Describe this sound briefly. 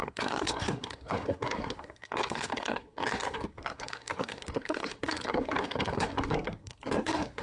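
Toy packaging being handled: a clear plastic blister tray and bag and a cardboard box, giving a dense, irregular run of plastic crinkles, clicks and knocks.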